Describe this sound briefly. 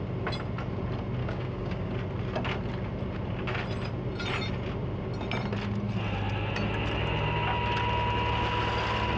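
A vehicle engine idling with a steady low hum, under scattered sharp clanks, knocks and scrapes of metal and debris, with faint voices.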